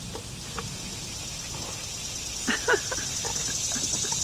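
Outdoor insect chorus: a steady high buzz that swells gradually louder, with a few faint clicks about halfway through.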